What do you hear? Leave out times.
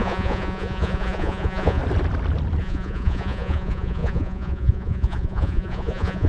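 Steady low drone of boat engines out on the sea.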